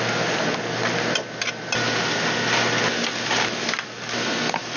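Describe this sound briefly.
Street-food stall kitchen noise: a steady hum running under irregular clatter and sharp knocks of utensils and cookware, with voices in the background.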